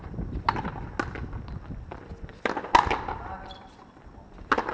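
Frontenis rally: a hard rubber ball cracking off racket strings and the front wall. There are about five sharp hits in an irregular rhythm, each with a short ringing echo off the court walls.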